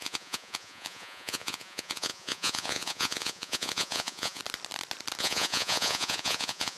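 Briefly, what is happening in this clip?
Cutting Edge Fireworks Armadillo Fountain, a ground fountain firework, burning: a faint fuse hiss.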